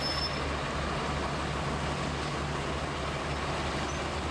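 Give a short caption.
The twin Maybach V12 engines of a Class 52 'Western' diesel-hydraulic locomotive running steadily at close range.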